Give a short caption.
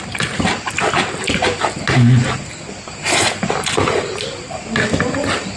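Close-up chewing and biting of boiled pork and rice eaten by hand, with many short, sharp, wet mouth clicks and smacks.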